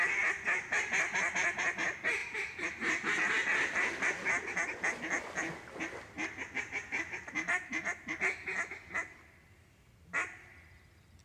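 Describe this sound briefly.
Hunters' mallard duck calls blown in a loud, fast, choppy chatter of quacks (cut-down calling) at mallards circling overhead. There are two long runs.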